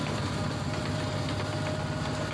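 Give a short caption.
Diesel engine of a New Holland 1545 rice combine harvester running steadily as the machine drives forward, with a steady whine above the deep engine note.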